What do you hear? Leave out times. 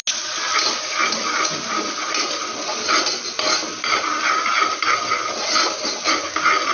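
Ginger-garlic paste sizzling loudly in hot sesame oil in a pressure cooker, starting as the paste hits the oil.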